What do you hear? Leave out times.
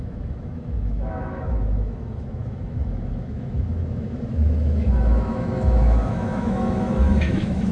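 Diesel locomotive horn sounding for a grade crossing.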